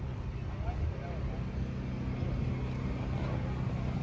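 A steady low motor-vehicle engine rumble, with people talking faintly in the background.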